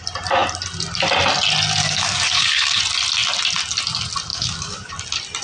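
Spring rolls deep-frying in hot ghee in a wok: a dense sizzling and crackling of bubbling fat that grows louder after about a second and a half.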